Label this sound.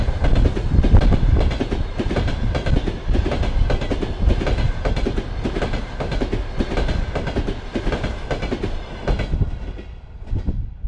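passenger train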